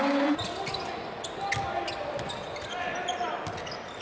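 Basketball game sound in an arena: a ball bouncing on the hardwood court over a low crowd murmur, with a brief voice in the first half second.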